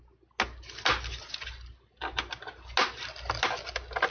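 A pry tool worked into the seam of a plastic laptop case: a run of sharp clicks and scrapes, about six of them, the loudest about a second in.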